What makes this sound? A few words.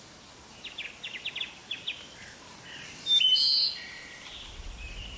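bird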